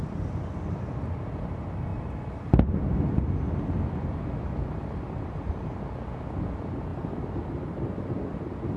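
Aerial fireworks: a steady low rumble of bursts and their echoes, with one sharp bang about two and a half seconds in.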